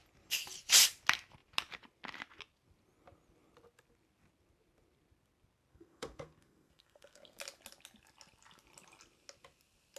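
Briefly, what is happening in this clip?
A plastic bottle of carbonated barley soda being unscrewed.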